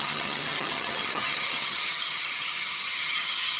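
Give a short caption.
GWR Avonside 0-4-0 saddle tank No. 1340 'Trojan' hissing steam as it runs up and passes with a carriage.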